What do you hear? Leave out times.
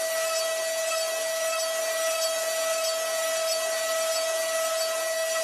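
CNC milling machine cutting a metal part with a ball-nose end mill: a steady high-pitched whine over an even cutting hiss.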